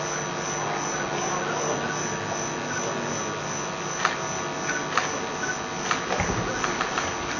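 Steady mains hum on an open microphone in a quiet hall. A few faint clicks and knocks come in from about halfway through.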